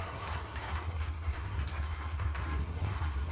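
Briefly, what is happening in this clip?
Big Thunder Mountain Railroad mine-train roller coaster running along its track, heard from a seat on the train.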